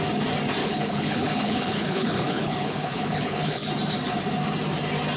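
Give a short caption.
Sugar packing machine's feeder running, a steady mechanical hum of several tones over the hiss of granulated sugar pouring from a chute onto a stainless steel feed tray.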